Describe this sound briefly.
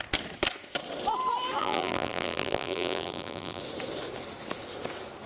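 Skateboard wheels rolling on asphalt.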